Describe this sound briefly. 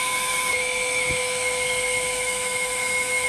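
TOP4500 hot-air welding machine's blower motor running steadily with a constant high whine and rushing air hiss. The heater is switched off, so the blower is cooling the heating element down.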